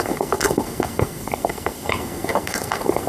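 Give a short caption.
Close-miked biting and chewing of strawberry mochi ice cream (chaltteok ice).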